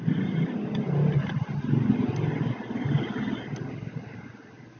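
A motor vehicle's engine passing by, swelling up and then fading away. Two small mouse clicks fall about a second and a half apart near the middle.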